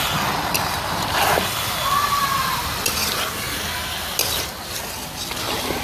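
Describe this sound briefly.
Needle fish and new potatoes sizzling in oil in a metal kadai as a metal spatula stirs them, with three sharp clacks of the spatula on the pan.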